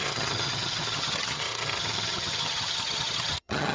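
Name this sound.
snowmobile engine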